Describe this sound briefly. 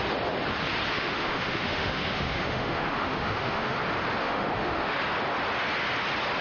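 Loud wind buffeting the microphone in skydiving freefall, a steady rushing noise across all pitches.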